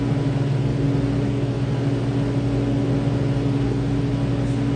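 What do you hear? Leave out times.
A steady low hum with fainter higher overtones, unchanging throughout.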